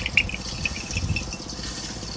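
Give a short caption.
Light oil distillate trickling and dripping from a steel outlet pipe into a glass beaker, with strong wind buffeting the microphone.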